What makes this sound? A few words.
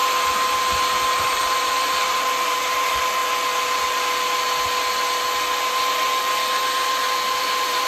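belt sander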